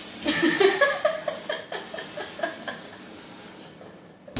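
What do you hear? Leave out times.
A person laughing in a long run of quick chuckles.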